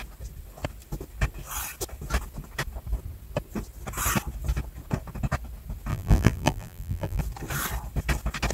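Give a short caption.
Pen drawing straight lines along a ruler on paper.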